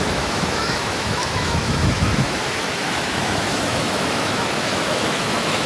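Small waves breaking and washing up on a sandy beach: a steady, even rush of surf.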